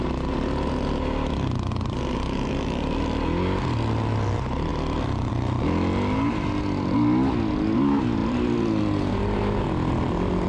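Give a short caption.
Yamaha dirt bike engine revving up and down under hard acceleration as the bike is ridden, the pitch rising and falling again and again.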